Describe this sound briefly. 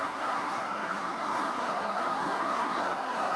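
Turin 7000-series bidirectional tram running along its track, heard from inside its rear cab: a steady rolling noise of wheels on rail with a steady low hum and a thin higher whine.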